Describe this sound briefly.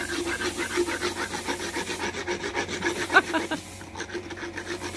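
Equine dental float rasping against a horse's teeth in fast back-and-forth filing strokes, as the teeth are floated to smooth them down.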